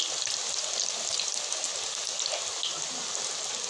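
Besan-and-onion-coated egg pakoras deep-frying in hot oil: a steady sizzle dotted with many small, quick crackles and pops.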